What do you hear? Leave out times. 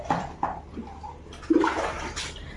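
Hands splashing and swishing artificial flowers in a plastic basin of soapy water.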